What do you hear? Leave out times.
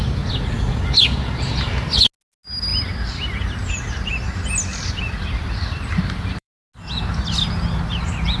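Outdoor ambience of birds chirping and calling over a steady low rumble.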